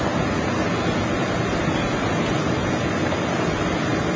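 Steady, even hiss of background noise with no distinct event in it.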